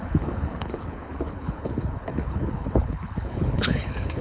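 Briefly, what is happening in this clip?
Footsteps and handling clicks as an aluminium-framed glass door is pulled open.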